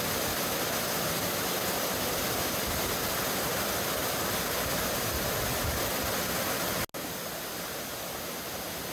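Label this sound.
waterfall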